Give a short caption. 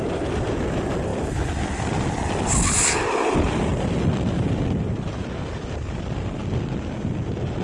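Wind buffeting the microphone, a steady rumbling noise.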